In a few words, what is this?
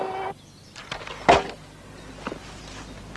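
axe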